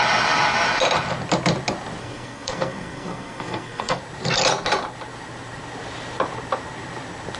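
A steady mechanical whir that cuts off about half a second in, then a string of sharp metal clicks and knocks as a drill chuck is handled and pushed up into a milling machine spindle.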